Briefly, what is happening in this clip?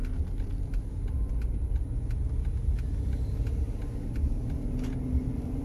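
A car's engine and tyres heard from inside the cabin while driving in slow city traffic.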